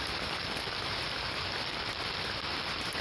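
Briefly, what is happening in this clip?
Steady rain falling.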